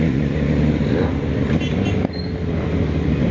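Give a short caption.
Motorcycle engine running under way, with wind noise on the microphone.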